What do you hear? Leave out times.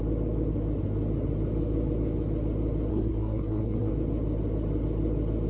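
Exhaust of a 2002 Camaro SS's LS1 V8 idling with a steady low rumble.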